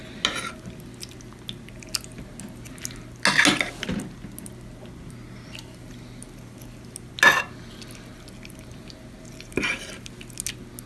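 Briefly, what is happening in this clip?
Metal spoon and fork working through a stew in a ceramic baking dish: about a dozen sharp, irregularly spaced clinks of metal on the dish, with faint wet sounds of the stew between.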